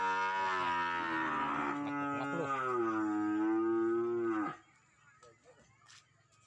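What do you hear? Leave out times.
Cattle mooing loudly in long, drawn-out calls. Two long moos come back to back.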